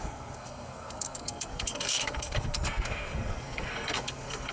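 A string of small metal clicks and clinks as a washer and tamper-proof screw are set into a Thule bike-rack fork block, with some handling knocks, starting about a second in.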